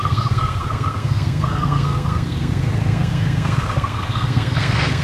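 A bird trills in three short runs of rapid repeated notes over a steady low rumble, with a couple of brief rustling rushes near the end.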